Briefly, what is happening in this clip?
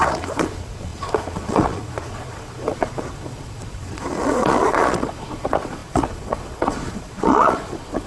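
Rescue rope being pulled by hand and drawn through itself and the SKED stretcher's plastic sheet as a square knot and safety knots are tied: irregular swishes of rope rubbing and sliding, with a few light clicks and knocks.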